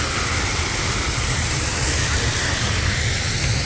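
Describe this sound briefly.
Fountain water splashing steadily, with wind rumbling on the microphone.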